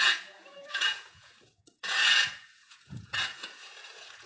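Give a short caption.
Dry leaves and twigs scraped and scooped off a concrete road with a hand tool.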